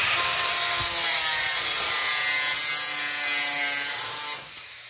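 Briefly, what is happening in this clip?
4.5-inch angle grinder with a cut-off disc cutting through the sheet steel of a pickup door top, the motor's whine shifting as the disc bites.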